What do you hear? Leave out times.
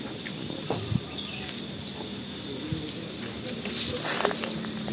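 Insects droning in the trees: a steady, even high-pitched hum.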